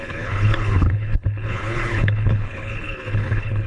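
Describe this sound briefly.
Yamaha DT175's single-cylinder two-stroke engine running while the bike is ridden, its revs rising and falling with the throttle.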